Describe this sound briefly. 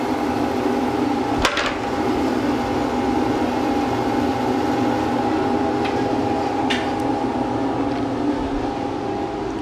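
Bandsaw resawing a board into a 3/8-inch veneer.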